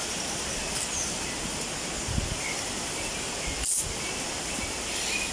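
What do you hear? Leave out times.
Birds chirping, with many short high calls scattered over a faint outdoor hiss.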